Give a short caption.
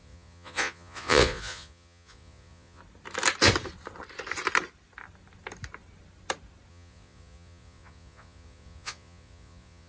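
Scattered clicks, taps and rattles of a plastic VHS clamshell case being picked up, turned over and handled.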